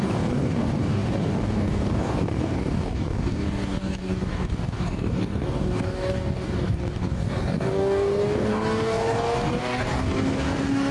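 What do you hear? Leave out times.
Suzuki GSX-R K6 sportbike's inline-four engine accelerating hard under heavy wind rush.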